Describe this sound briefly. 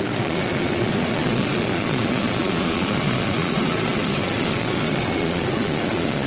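Float plane's propeller engine running steadily in flight, heard from inside the cabin as a constant, loud drone with no change in pitch.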